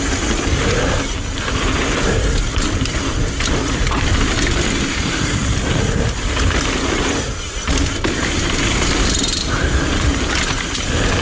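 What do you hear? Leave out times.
Mountain bike riding down a dirt trail: a continuous rush of tyre and trail noise, heaviest in the lows, with many small knocks and clicks as the bike rattles over bumps.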